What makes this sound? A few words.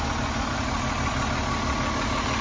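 fire engine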